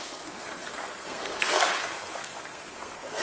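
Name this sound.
waves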